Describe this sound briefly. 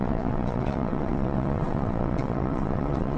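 Airbus A350 cabin noise in flight: a steady rush of airflow and engine hum, with occasional light clicks.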